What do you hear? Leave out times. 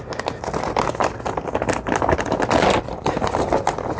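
Clear plastic vacuum-sealed bag crinkling and tearing as it is pulled open by hand.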